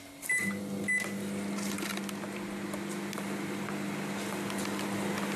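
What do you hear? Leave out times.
Candy microwave oven being loaded and started: a few knocks and clunks as the bowl goes in and the door is shut.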